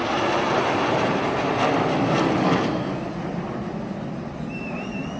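Jet roar from a formation of military jets passing overhead, building to a peak about halfway through and then fading. A short wavering whistle near the end.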